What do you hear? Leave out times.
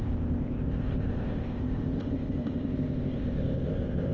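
Yamaha MT-07's parallel-twin engine running while the bike is under way, with wind on the microphone.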